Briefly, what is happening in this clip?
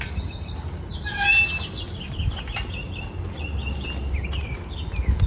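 Birds calling.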